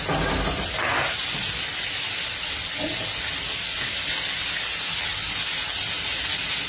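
Vegetables sizzling steadily in oil in a frying pan on a gas hob, with a brief knock about half a second in.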